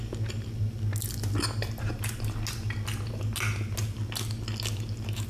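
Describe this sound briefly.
Close-miked chewing and biting of spiced boiled egg halves, wet mouth sounds with scattered sharp clicks, over a steady low hum. Now and then a light clink of fingers and egg against the steel platter.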